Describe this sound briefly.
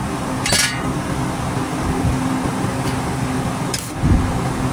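Hammer blows ringing on a rolled sheet-steel cylinder as it is shaped round.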